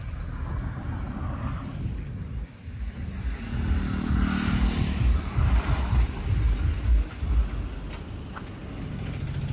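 A road vehicle driving past, its engine and tyre noise growing louder to a peak about four to seven seconds in, then fading.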